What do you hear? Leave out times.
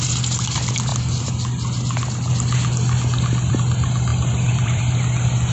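Small DC motor of a homemade foam toy boat running, its propeller churning water: a faint steady low hum with light trickling and small ticks of water.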